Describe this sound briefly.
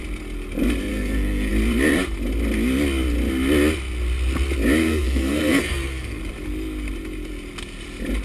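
KTM 200 two-stroke enduro bike engine revving up and down repeatedly as it is ridden through the woods.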